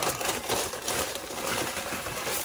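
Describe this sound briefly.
Crinkling and gritty rustling of a plastic bag of kitty litter being handled, with the litter shaken out to soak up spilled transfer case fluid.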